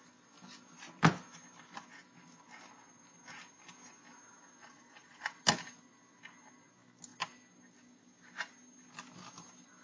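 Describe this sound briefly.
Irregular clicks and knocks of an internal CD-ROM drive's circuit board and plastic casing being handled and pried apart by hand.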